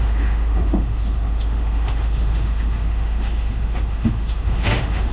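Steady low engine rumble, with a few sharp knocks and clatters scattered through it.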